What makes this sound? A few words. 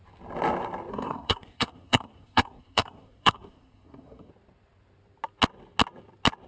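paintball marker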